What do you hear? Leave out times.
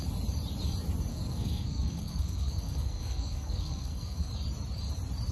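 Steady chorus of chirping insects, an even, rapid pulsing, over a low rumble.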